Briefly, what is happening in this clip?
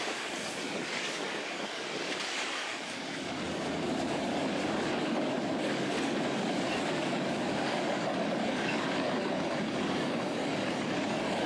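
Freight cars rolling past on the rails: a steady rumble and clatter of steel wheels.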